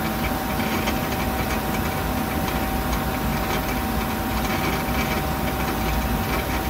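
Computer hard drive ticking with irregular seek clicks while the SGI Indy boots IRIX from a 15,000 RPM SCSI drive, over a steady machine hum.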